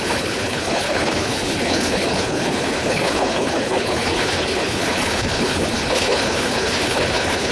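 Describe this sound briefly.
Steel wheels of coal hopper cars on a freight train rolling over the rail close by, a steady loud rumble and rattle of a long string of cars passing.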